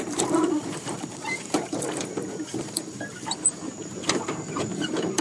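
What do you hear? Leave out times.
Wooden oars working in the metal oarlocks of a small rowboat: irregular clicks and knocks as the oars shift in their swivels.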